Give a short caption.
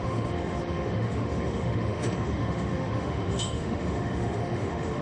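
Metal chips briquetting press running, its hydraulic power unit giving a steady mechanical hum with several held tones.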